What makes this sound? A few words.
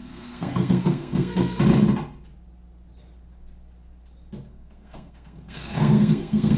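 electric drill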